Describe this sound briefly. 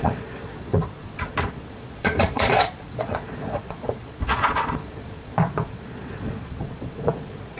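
Hard plastic casing of a Cerberus Guinard SIR-24-FC fire siren being handled and fitted onto its base: scattered clicks and knocks of plastic parts.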